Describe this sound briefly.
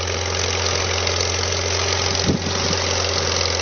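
Farmall Super M tractor's four-cylinder engine running steadily at a constant speed while the tractor is driven.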